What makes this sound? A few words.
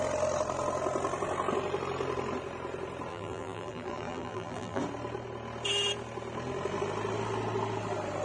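backhoe loader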